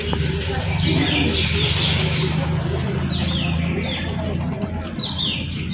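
Birds chirping faintly in the background: short downward chirps in runs of two or three, over a low steady hum.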